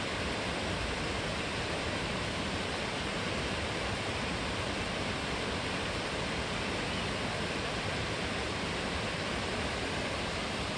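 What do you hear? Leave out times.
Rushing water of a rain-swollen mountain river and waterfall in flood: a steady, unbroken roar of water.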